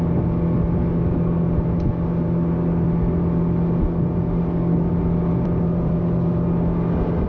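Mercury F100 four-stroke outboard running steadily under way, driving a small aluminium fishing boat across open water, its even engine tone over the rush of water past the hull.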